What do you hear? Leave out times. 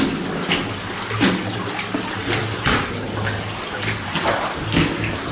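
Footsteps splashing through shallow water on the floor of an old mine tunnel, over a steady sound of running water.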